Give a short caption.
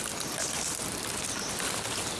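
Dry leaves and twigs rustling and crackling in forest undergrowth, with irregular sharp snaps and crunches.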